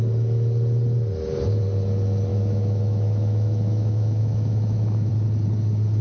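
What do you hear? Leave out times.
Sport motorcycle engine running steadily at highway cruising speed, under heavy wind rumble on the action camera's microphone.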